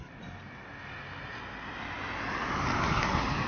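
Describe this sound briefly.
A car passing close by.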